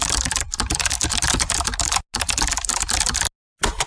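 Fast computer keyboard typing, a dense run of keystrokes with a brief pause about two seconds in, stopping about three and a half seconds in, then a single click just before the end.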